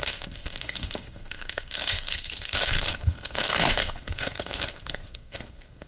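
Foil wrapper of a 1997 Playoff Contenders football card pack crinkling and tearing open, with a run of crackling rips that is loudest about three and a half seconds in, then dies down to a few faint rustles.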